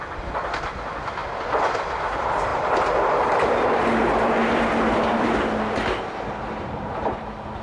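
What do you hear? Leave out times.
Ichibata Electric Railway electric train approaching and running past, wheels clicking over the rail joints.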